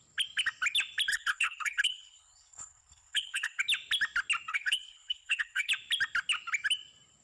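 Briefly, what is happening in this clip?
Stripe-throated bulbul singing.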